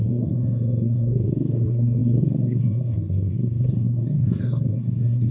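A loud, steady low rumble, with a few faint high chirps in the second half.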